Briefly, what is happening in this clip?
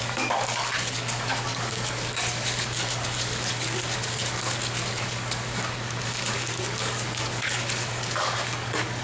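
Hotteok dough sizzling in hot oil on a flat steel griddle, with a steady low hum underneath.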